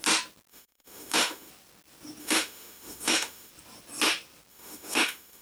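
Kitchen knife slicing thin rounds from a peeled potato, each cut ending in a tap on the cutting board: six faint, sharp cuts about a second apart.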